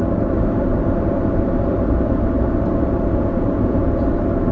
Poznan, Sobieskiego housing complex - steam vent
(binaural recording) standing on a corner of a service complex. hard to the left a sound of a steam vent. the hum of the vent is cut of on the right side as I stood right on the corner of the building, half of my head exposed to the vent, half not. behind a wall is a dry cleaning service. on the right side you can hear gentle crackles of the wall being shaken by the cleaning machines. (roland r-07 + luhd PM-01 bins)
wielkopolskie, Polska